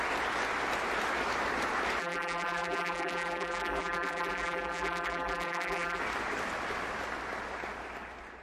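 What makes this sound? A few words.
applause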